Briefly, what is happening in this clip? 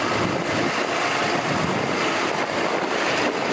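Ford F750 bucket truck's Cummins 6.7L ISB diesel running steadily with the PTO engaged to drive the boom hydraulics.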